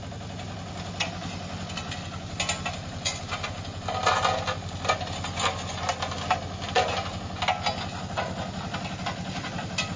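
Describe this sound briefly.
Bomag BW 120 AD-3 tandem roller's diesel engine running steadily as the roller drives slowly.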